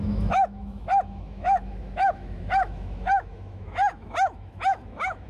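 Dog barking over and over in short, evenly paced barks, about two a second, around eleven in all.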